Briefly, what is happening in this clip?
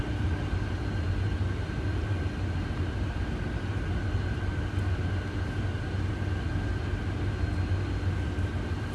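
Steady low mechanical rumble with a constant hum, the background of an urban spot.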